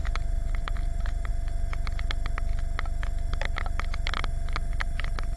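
Storm wind rumbling on the microphone over lake water, with many irregular sharp ticks of raindrops and water splashing close by and one louder rush of water just past the middle. A faint steady whine runs underneath.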